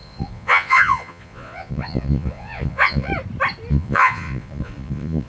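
A dog barking: loud sharp barks about half a second in and again near the end, with a run of shorter barks between.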